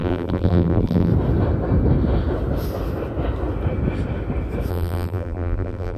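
Rumble of a freight train's cars rolling away on the rails, slowly fading as the end of the train recedes.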